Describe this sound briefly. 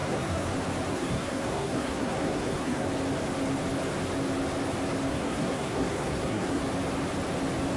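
High-speed plastic mixer running: a loud, steady machine drone with a constant hum from its electric motor and spinning blades, over a rushing hiss as the mixed black plastic granules pour out of the discharge gate.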